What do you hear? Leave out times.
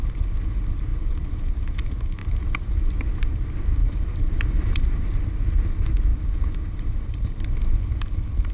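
Wind buffeting a handlebar-mounted action camera on a bicycle rolling downhill, a steady low rumble with tyre noise.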